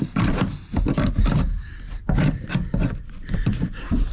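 Irregular knocks, clicks and scrapes of handling and moving about at a car's rear seat, with the camera being moved.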